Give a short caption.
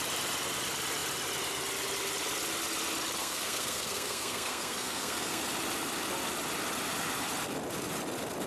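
F4U Corsair's Pratt & Whitney R-2800 Double Wasp radial engine running at low taxi power, steady and loud, with the propeller turning.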